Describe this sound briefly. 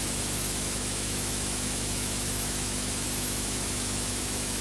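Steady hiss with a low electrical hum: the noise floor of an old film transfer with no soundtrack. Nothing from the trains on screen is heard.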